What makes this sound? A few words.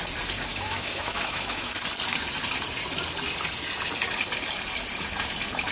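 running water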